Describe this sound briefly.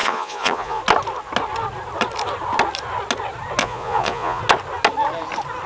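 Chickens clucking.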